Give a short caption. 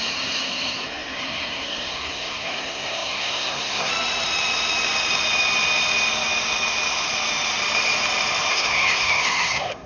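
HYTORC Lithium Series II battery-powered torque wrench tightening a 1¼-inch fine-thread nut to 2,000 ft-lbs: a steady motor whine and gear noise whose pitch slowly falls as it runs.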